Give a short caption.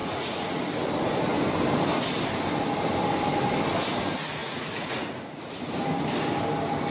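Dual-position multi-spot mesh welding machine at work: a loud, steady hissing mechanical noise with occasional knocks.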